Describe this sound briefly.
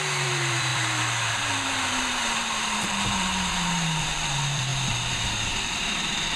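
Makita angle grinder running free with no wheel fitted.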